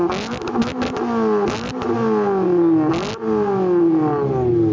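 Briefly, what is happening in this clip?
A car engine is revved hard through its exhaust in repeated blips.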